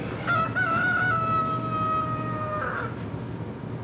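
A rooster's crow: one long cock-a-doodle-doo that starts about half a second in with a short wavering opening, then holds a steady, slightly falling note until it stops a little before three seconds.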